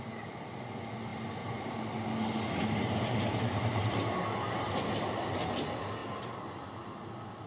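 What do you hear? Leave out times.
Trams running on street track: wheels rumbling on the rails with a low motor hum, swelling as each tram passes close.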